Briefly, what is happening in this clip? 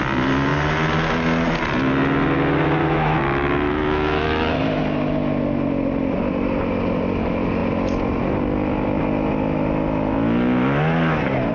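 Single-cylinder four-stroke dual-sport motorcycle engine under way.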